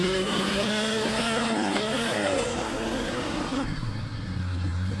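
A 4WD engine revving up and down under load, with tyre and road noise, as it drives a dirt bush track. About four seconds in, a cut to a Suzuki Jimny's engine running steadily at low revs as it crawls through a deep rut.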